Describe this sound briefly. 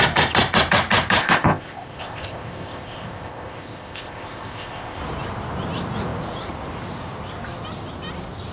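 Steel hammer striking a wooden frame to drive its mortise-and-tenon joints home: quick runs of sharp knocks, the longest a fast string of about a dozen blows.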